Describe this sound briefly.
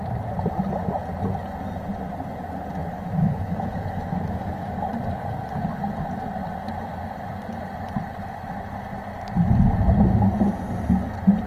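Underwater sound heard through a wrist-mounted sports camera's waterproof housing: a muffled low rumble of water moving past the camera.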